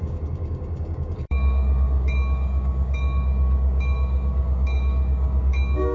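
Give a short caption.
Diesel locomotive running steadily during switching, with faint clicking of wheels and cars.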